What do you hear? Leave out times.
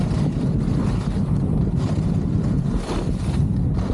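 Wind buffeting the camera's microphone as a skier runs downhill, a steady low rumble, with the skis repeatedly hissing and scraping over the groomed snow.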